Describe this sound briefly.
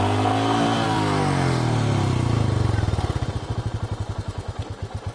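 Royal Enfield Meteor 350's single-cylinder engine being revved.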